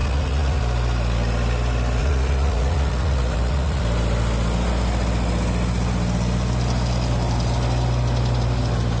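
Kubota MU4501 tractor's four-cylinder diesel engine running steadily under load, driving a Maschio rotavator that puddles a flooded paddy field, with water and mud churning around the wheels and blades.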